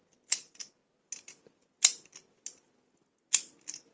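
Black plastic scooter phone holder's swivel joint clicking as it is turned by hand: four small groups of sharp clicks, two or three in each.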